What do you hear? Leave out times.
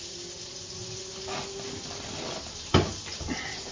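A skillet sizzling faintly as its butter and olive oil heat.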